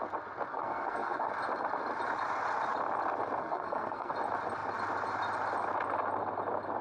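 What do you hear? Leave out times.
KTM Duke motorcycle riding at speed: a steady rush of wind and road noise with the engine running underneath.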